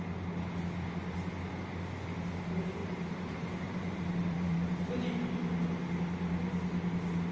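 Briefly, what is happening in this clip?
Steady low hum filling the space.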